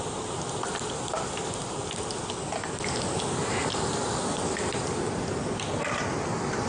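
Squares of wheat-flour and oats namkeen dough deep-frying in hot oil: a steady sizzle with scattered pops and crackles, a sharper pop about a second in and a quick cluster of pops near the end.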